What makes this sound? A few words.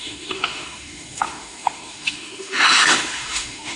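cooking pot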